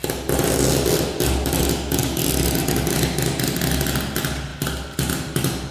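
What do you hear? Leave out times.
Prepared double bass rubbed by a white strap drawn along its strings past a tied-on balloon, giving a rasping friction noise full of crackling clicks.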